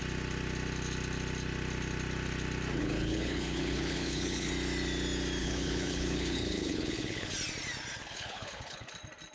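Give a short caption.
Honda 8 hp generator engine running steadily.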